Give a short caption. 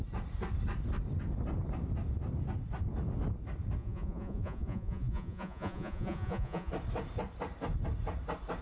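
Steam locomotive working hard as it pulls a passenger train away, a fast, even run of sharp exhaust beats with steam hiss over a heavy low rumble. The coaches clatter over the rail joints as they pass.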